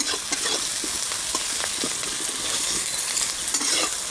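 Sliced onions sizzling in hot oil in a metal kadhai while being stirred with a metal spatula, the spatula scraping and clicking against the pan now and then over the steady sizzle.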